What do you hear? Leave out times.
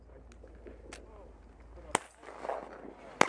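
Shotgun shots at clay targets on a trap range.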